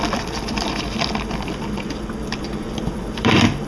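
Light scattered clicks and rustles of crumbled cooked ground turkey being piled onto a plate of fried eggs and shredded cheese. A brief, louder noise comes about three and a half seconds in.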